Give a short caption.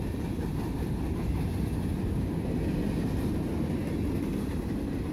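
Freight cars of a long mixed freight train rolling past close by: a steady rumble of steel wheels on rail with clickety-clack over the rail joints and occasional faint high wheel squeals.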